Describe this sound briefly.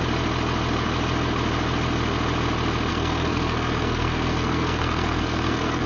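Cummins 5.9 24-valve inline-six turbodiesel idling steadily on a cold start at 13°F, heard at the exhaust tip. This is where the engine's 3-cylinder cold high idle is expected to kick in.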